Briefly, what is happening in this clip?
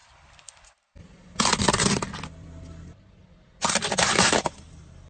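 A car tyre rolling over and crushing small plastic objects.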